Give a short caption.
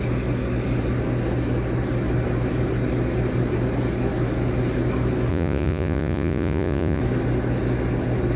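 Aquarium pump running with a steady low hum and a faint rushing hiss.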